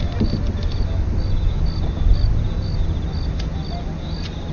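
Crickets chirping steadily, about two short high chirps a second, with a fainter trill between them, over a steady low rumble. Two sharp clicks about three and a half seconds in.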